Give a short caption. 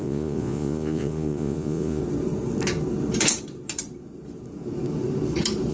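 Scattered metal clinks and knocks from setting and locking a wood lathe's tool rest.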